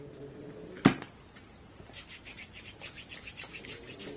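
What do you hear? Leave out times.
Two sharp plastic clicks from a Vaseline tub's lid.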